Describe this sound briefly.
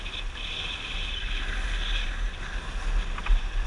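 Wind buffeting the microphone of a camera worn by a downhill skier, a steady low rumble, with the hiss of skis sliding and carving on packed snow swelling and fading through the turns.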